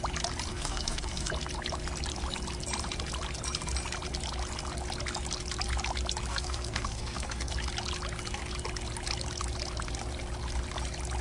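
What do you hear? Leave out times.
Water pouring steadily into a pool, an even, unbroken splash of running water.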